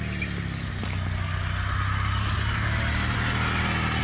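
Sears GT18 lawn tractor engine running at a steady speed, growing gradually louder.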